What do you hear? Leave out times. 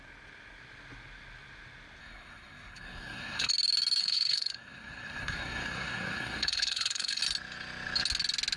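A military cargo truck's engine running steadily.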